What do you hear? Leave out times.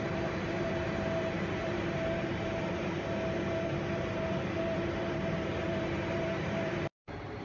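Laser marking machine with a rotary chuck attachment running.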